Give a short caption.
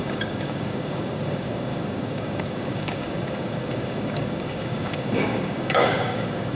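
A metal food scoop clinking and knocking against a stainless steel mixing bowl now and then while a dense dough is scooped out.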